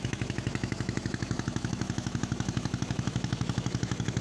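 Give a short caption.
Diesel engine driving a tubewell pump, its exhaust beating in a fast, steady rhythm, over the rush of water gushing from the outlet pipe and splashing into the channel.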